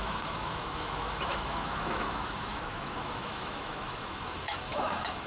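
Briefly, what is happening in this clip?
Marinated chicken wings and pork fillet sizzling on a wire grill over a wood fire.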